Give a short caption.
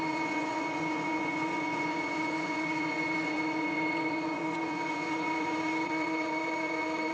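High-pressure electric air pump inflating an inflatable boat through a hose: its motor spins up with a quick rising whine, runs at a steady pitch.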